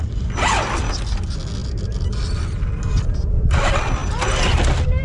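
Radio-controlled rock crawler's electric motor and gears whirring in two short bursts, about half a second in and again near the four-second mark.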